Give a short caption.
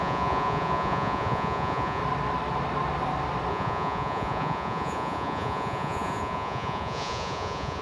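Class 207 'Thumper' diesel-electric multiple unit running, its English Electric diesel engine droning steadily and fading as the train draws away.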